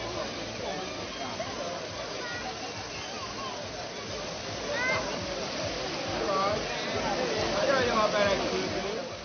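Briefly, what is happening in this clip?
Water pouring from fountain spouts into a bathing pool, splashing steadily, under the chatter of a crowd of bathers.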